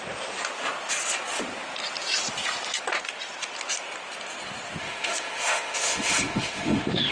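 Blue painter's tape being pulled from the roll and rubbed down by hand around a pickup's taillight: faint, scattered rasping and rubbing, with one sharp click about two and a half seconds in.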